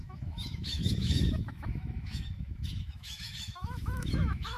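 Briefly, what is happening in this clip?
Aseel rooster clucking in short calls.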